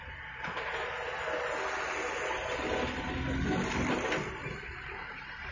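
Trucks driving past close by, their engines and tyres building to a peak about three and a half seconds in.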